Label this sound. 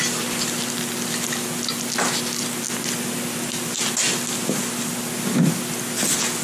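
metal file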